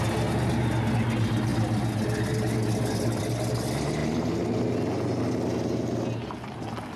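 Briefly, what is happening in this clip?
Engine of a supercharged, blower-scooped Corvette hot rod running with a deep, steady rumble as it rolls past at walking pace.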